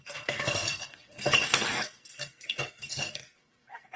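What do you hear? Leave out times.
Dishes and cutlery clinking and clattering in a kitchen.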